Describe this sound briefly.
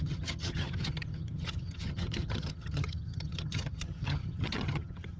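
A plastic packet of seed corn being opened and handled: a dense run of crinkling and crackling with many small clicks.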